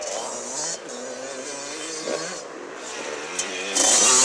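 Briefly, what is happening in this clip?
80cc two-stroke motocross bikes revving around a dirt track, engine pitch rising and falling as they accelerate and back off.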